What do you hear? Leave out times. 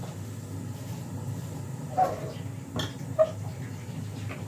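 Chopped tomatoes and green chillies going into a hot aluminium frying pan.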